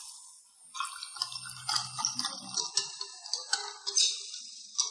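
Wire whisk beating a thin yogurt and gram-flour batter in a glass bowl: faint, irregular clicks of the wires against the glass with wet sloshing, starting about a second in.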